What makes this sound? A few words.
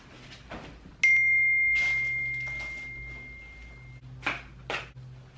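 chime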